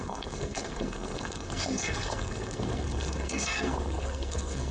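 A metal slotted ladle stirring thick chicken curry in a metal pot, with scrapes and clinks against the pot about every second or so, the loudest a little past halfway, over a steady low hiss.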